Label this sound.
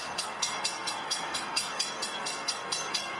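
crossing bell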